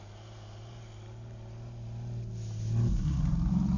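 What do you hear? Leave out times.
Jeep XJ Cherokee engine revving as it pushes through deep snow.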